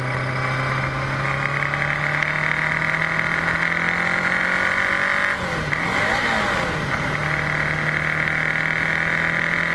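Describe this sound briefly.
1978 Honda GoldWing's flat-four engine pulling under way.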